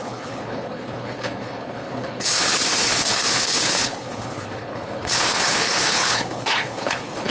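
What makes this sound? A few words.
MIG welder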